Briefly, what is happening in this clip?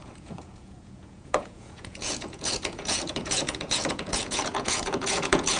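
3/8-inch ratchet and socket driving the refrigerator's hinge bolts in. A few single clicks come first.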